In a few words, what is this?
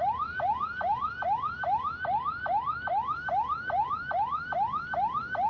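ambulance siren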